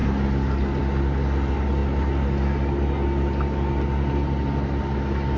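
Motorboat engine running at a steady speed, a constant low drone under a steady hiss.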